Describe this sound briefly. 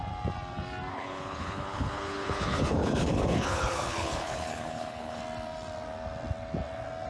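Sportster 60 RC model airplane's engine and propeller droning as it flies around.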